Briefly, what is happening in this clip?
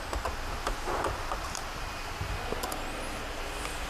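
Light, scattered clicks and taps from handling a laptop: an HDMI cable being pushed into its side port and hands on its keys and lid.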